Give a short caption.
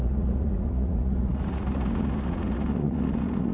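Jet ski engine running steadily at speed, with wind and water rushing past.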